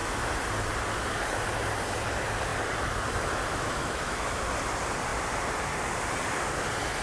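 Steady rushing hiss of water spraying and falling from a pond fountain, even and unbroken throughout.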